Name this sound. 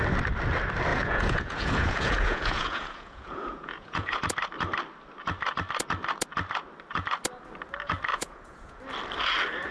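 airsoft gun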